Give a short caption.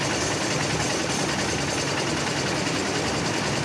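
Portable concrete mixer's engine running steadily, a continuous mechanical drone with no breaks.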